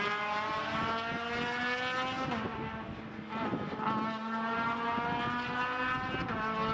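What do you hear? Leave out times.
Racing car engines at full throttle.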